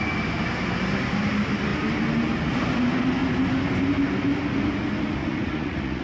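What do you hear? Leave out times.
Rubber-tyred Paris Métro line 14 train pulling out of the station over a continuous rumble.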